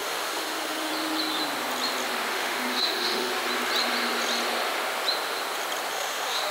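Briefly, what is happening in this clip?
Outdoor background noise by the railway.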